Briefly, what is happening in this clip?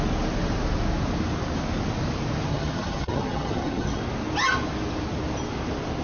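White Chinese goose honking.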